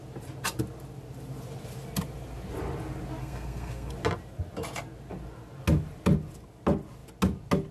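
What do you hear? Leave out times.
A series of sharp knocks and thumps on a plastic cutting board as fish and tools are handled.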